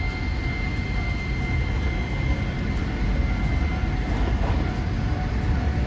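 Hiroden 5100-series Green Mover Max low-floor tram pulling away, a low rumble with a steady high whine that fades out about three and a half seconds in as it draws off.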